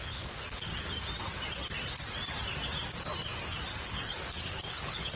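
Wood campfire crackling faintly, with scattered sharp pops, the loudest about five seconds in. Faint bird chirps sound in the background over a low steady rumble.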